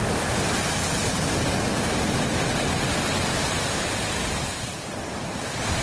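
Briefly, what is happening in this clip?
Sea waves surging and crashing into a narrow rock gully, a steady rushing wash of surf that swells and eases.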